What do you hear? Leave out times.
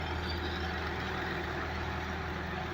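Heavy truck engine running steadily, a low even drone.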